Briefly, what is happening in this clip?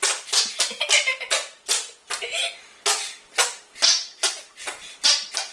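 Armpit farts.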